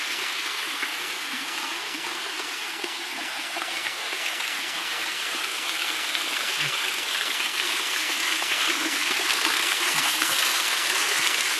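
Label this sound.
stream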